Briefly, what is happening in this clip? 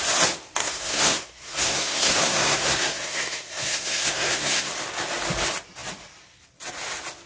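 Thin plastic bag crinkling and rustling in uneven bursts as it is stretched over a bowl of dough to cover it for rising.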